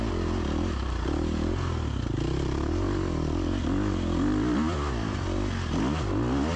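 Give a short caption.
Off-road dirt bike engine running hard under changing throttle through a trail race, heard from the rider's own bike.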